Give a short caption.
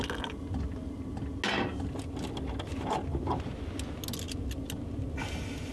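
Knocks, clicks and clatter of gear being handled in a cramped camper interior, with two sharp knocks standing out.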